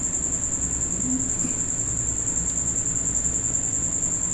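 A steady, high-pitched continuous tone over low room noise, with a brief faint low murmur about a second in.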